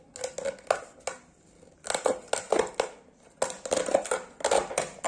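Empty thin plastic bottle crackling as it is squeezed and handled: a few scattered cracks, then two dense runs of quick crackling from about two seconds in.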